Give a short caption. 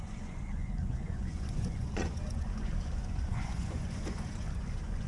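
Twin Evinrude outboard motors running steadily, a constant low rumble, with wind noise on the microphone over it. A few brief sharp clicks or knocks stand out now and then.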